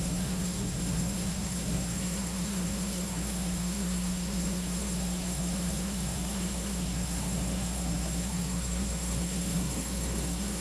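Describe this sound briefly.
Steady electrical mains hum with a faint hiss beneath it.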